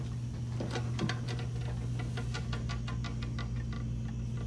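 Rapid, even clicking from the movement of an antique Lenzkirch Black Forest wall clock, about six clicks a second, starting about a second in and fading out after a few seconds, over a steady low hum.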